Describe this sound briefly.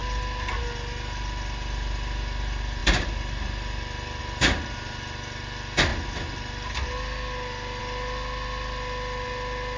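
Honda GX690 V-twin engine running steadily on a homemade hydraulic log splitter, with a steady whine that shifts a little in pitch.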